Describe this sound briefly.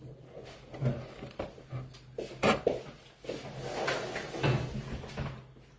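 Knocks and clatter of a wooden interior door being handled and opened.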